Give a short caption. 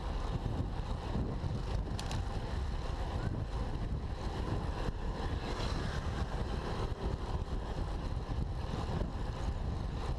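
Steady wind rushing over the microphone of a camera on a moving road bike, a continuous low rumble mixed with road noise.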